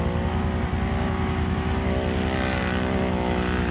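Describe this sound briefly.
An ATV engine revving high.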